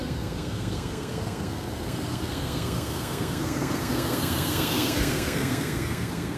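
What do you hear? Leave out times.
Street traffic noise: a steady low rumble of road traffic.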